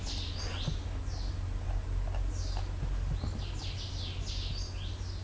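Birds chirping in quick clusters of short, high calls, about half a second in and again near the middle to end, over a steady low electrical hum.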